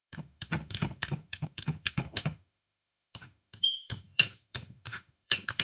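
Hard plastic toy pizza slices and a plastic toy cutter clicking and knocking against a plastic bin lid: a quick run of clicks, a short pause about two and a half seconds in, then more scattered clicks.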